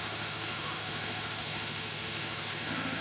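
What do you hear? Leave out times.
Log band sawmill running, its band-saw blade cutting lengthwise through a log.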